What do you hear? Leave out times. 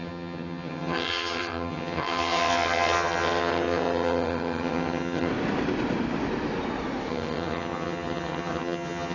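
Diesel locomotive air horn on a BNSF intermodal freight train.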